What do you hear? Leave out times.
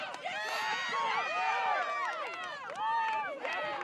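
Rugby players and sideline spectators shouting calls across an open field during play, several voices overlapping.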